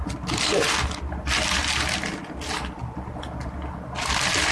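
Gift packaging crinkling and rustling in a few short bursts as it is handled and opened, with quieter gaps between.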